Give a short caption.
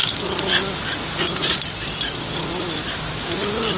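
Two wire fox terriers play-tussling on leashes: dog whimpers and yips over many quick clicks and scuffles.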